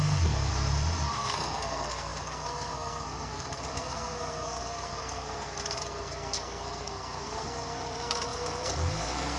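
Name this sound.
car engine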